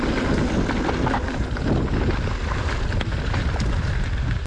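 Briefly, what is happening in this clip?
Wind rumbling on the camera microphone while riding a mountain bike along a trail, mixed with tyre noise and frequent knocks and rattles of the bike over rough ground.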